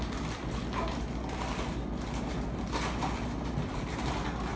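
Plastic bag of devil's food cake mix crinkling and rustling as it is worked open by hand, with a sharper click just after the start.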